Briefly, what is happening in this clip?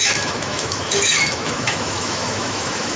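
Stuffed paratha sizzling on a hot iron tawa.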